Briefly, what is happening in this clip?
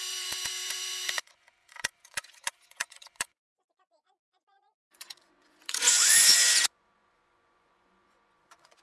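Woodshop power-tool sounds in quick succession.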